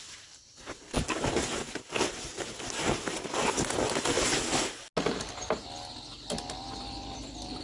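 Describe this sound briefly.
Rustling and crinkling of freshly picked leafy shoots being pressed into a woven plastic sack.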